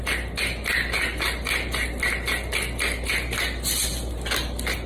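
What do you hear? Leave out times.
Hand pepper mill being twisted to grind pepper.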